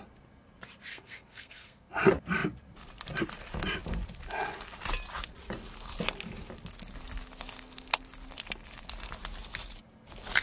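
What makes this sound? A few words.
crunchy food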